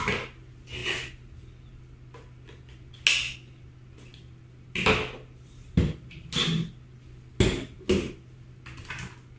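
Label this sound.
vacuum attachments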